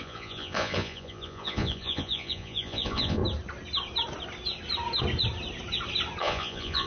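Young chicks peeping: a dense run of short, high, falling peeps, several a second. A few sharp knocks come through, the loudest late on.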